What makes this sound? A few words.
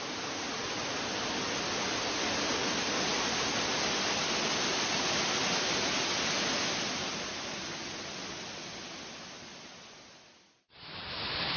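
waterfall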